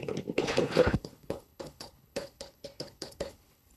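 Handling noise of a red plastic toy fork and cardboard cut-outs: rustling at first, then a string of light taps about three a second that stop shortly before the end.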